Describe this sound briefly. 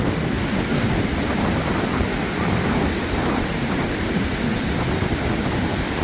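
Surf from a rough sea breaking and washing up the beach, heard as a steady noise, with wind buffeting the microphone.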